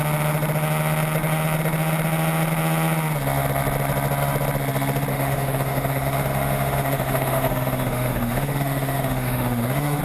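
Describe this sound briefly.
Small racing engine heard onboard while lapping a kart circuit.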